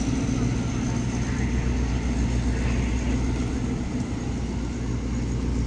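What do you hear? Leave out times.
A diesel-hauled passenger train pulls out of the station. A steady low locomotive engine rumble slowly fades as it leaves, with a faint high whine rising slowly in pitch.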